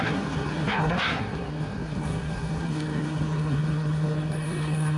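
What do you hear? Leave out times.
Vehicle engines running with a steady low hum as cars drive onto a vehicle ferry.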